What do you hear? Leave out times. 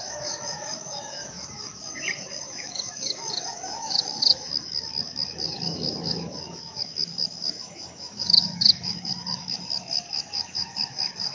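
Crickets chirping.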